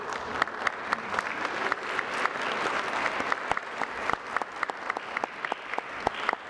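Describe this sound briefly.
Audience applauding steadily, a dense patter of many hands.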